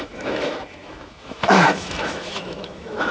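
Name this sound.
breathing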